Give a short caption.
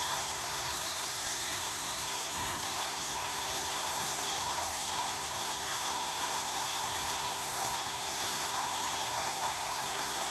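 Corded electric pet clippers buzzing steadily as they shave through a Persian cat's long fur.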